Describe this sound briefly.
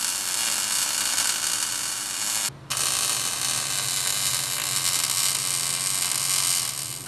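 MIG welder arc crackling and hissing steadily as a bead is run along the seams of a steel C gusset on a forged axle C knuckle.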